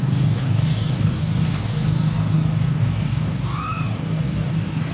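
Steady low engine rumble of a motor vehicle running nearby, with a faint high hiss above it and one short high call about four seconds in.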